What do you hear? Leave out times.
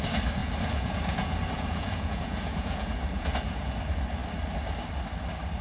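The last LHB coaches of an Indian Railways express train pass and draw away down the track. The clickety-clack of wheels over rail joints and a steady ringing tone from the rails fade gradually into the distance.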